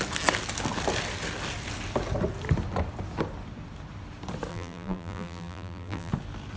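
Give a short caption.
Clear plastic shrink wrap being torn and peeled off a cardboard product box, crinkling and crackling, with the box being handled.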